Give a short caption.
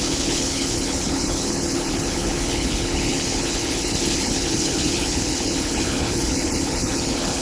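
Steady hiss of a hose-fed spray gun working over a rusty pickup-truck frame, over a steady machine hum.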